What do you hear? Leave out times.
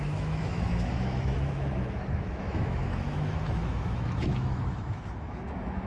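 Diesel engine of demolition-site plant running steadily with a low, unsteady hum.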